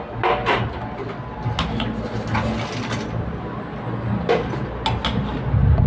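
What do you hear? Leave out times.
A few sharp knocks and clatters as a rice cooker's metal body is handled and moved around.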